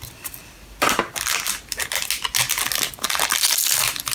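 Foil wrapper of a Cardfight!! Vanguard booster pack crinkling and tearing open by hand. It starts about a second in and is loudest near the end.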